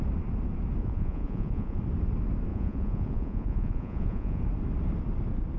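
Steady wind rush over a helmet-mounted action camera's microphone while riding a motorcycle at road speed. The motorcycle's engine and tyre noise run underneath.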